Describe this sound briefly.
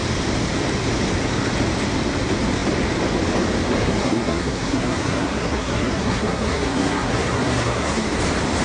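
Freight train cars rolling past: covered hoppers, tank cars and boxcars, with a steady rumble of steel wheels on the rails and wheels clicking over the rail joints.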